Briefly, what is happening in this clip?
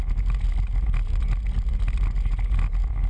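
4x4 truck driving over a rough dirt trail, heard from inside the cab. Heavy low rumble from the engine and drivetrain, broken by frequent knocks and rattles as it bounces over the ruts.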